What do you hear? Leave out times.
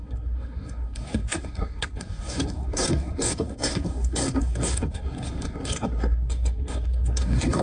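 Scattered metal clicks, clinks and knocks as a Jeep Wrangler's steel under-dash support bar is handled and fitted into place by its locating tabs, over a low steady hum.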